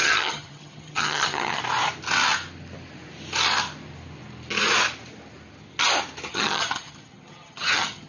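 Packing tape being pulled off the roll in a series of short rasping rips, about one a second, while a potted plant is wrapped.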